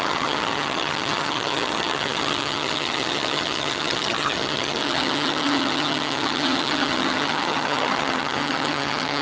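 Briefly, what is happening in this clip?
Steady vehicle and road-traffic noise with engines running.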